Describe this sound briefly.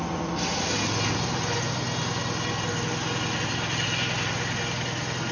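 A Detroit Diesel two-stroke engine drives a circular sawmill blade, running steadily throughout.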